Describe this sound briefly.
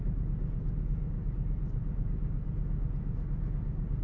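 Steady low hum with faint scratching of a ballpoint pen shading and outlining on chipboard.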